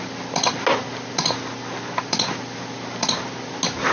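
Computer mouse button clicking as areas of an image are filled one by one: a series of short sharp clicks every half second to a second, several in quick pairs.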